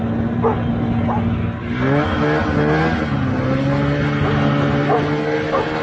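Freshly rebuilt Polaris TX340 two-stroke twin snowmobile engine running under way, heard from the seat; about one and a half seconds in its pitch dips and then climbs and holds steady higher. A few short sharp sounds stand out over it.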